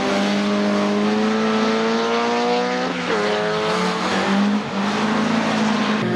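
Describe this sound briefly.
Rallycross car engines revving hard, the pitch climbing and dropping again and again with each gearshift and lift.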